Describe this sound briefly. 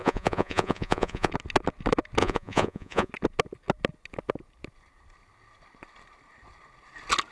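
A golden retriever entering and swimming in the surf, heard from a camera strapped to its back.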